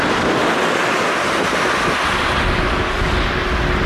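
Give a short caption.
An Airbus A320's jet engines running, a steady rush with a deep rumble and a faint steady whine, as the airliner rolls along the runway. Gusts buffet the microphone.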